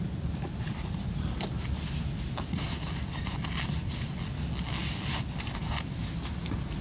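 Cloth rustling and light scrapes as a trouser leg is pulled up off a white leather high-top sneaker, with one sharp knock a little over two seconds in, over a steady low rumble.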